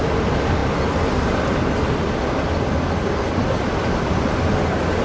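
Hino 500 concrete mixer truck's diesel engine running steadily under way, heard inside the cab, mixed with road and tyre noise as a constant low rumble.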